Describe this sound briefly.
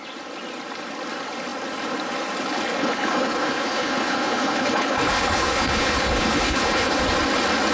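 Small forest brook running high after rains, with a steady rush of water tumbling over rocks in small cascades.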